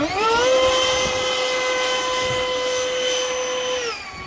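RC model jet's motor whining in flight. The pitch rises sharply about half a second in, holds steady, then drops to a lower pitch near the end.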